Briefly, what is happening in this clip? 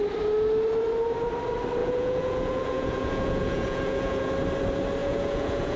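Electric go-kart motor whining under the driver.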